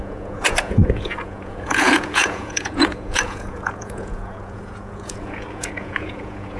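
Sharp clicks and clacks from handling a Fuji GSW690III medium-format film camera and releasing its shutter, clustered between about a half and three and a half seconds in, with a few lighter ticks later. A faint steady low hum sits underneath.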